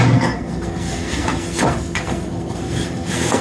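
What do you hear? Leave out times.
Kitchen drawers or cupboard doors being opened and shut: a handful of separate knocks and clunks.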